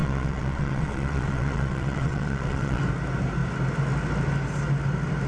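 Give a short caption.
Car running, a steady engine and road rumble heard from inside the cabin.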